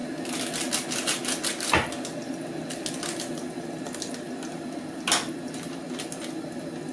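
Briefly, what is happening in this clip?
Kitchen sounds: a steady rushing noise that slowly fades.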